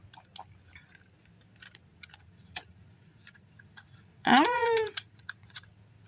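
Light plastic clicks and rattles from handling a tripod's phone-holder clamp. About four and a half seconds in comes a short, loud squeak that rises sharply in pitch, then holds for under a second.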